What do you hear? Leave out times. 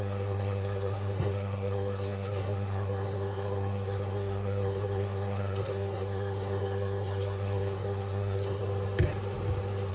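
A steady low mechanical hum from a running kitchen appliance.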